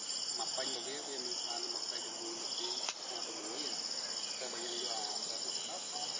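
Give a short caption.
Steady chorus of forest insects, a high shrill drone with a fast pulsing texture.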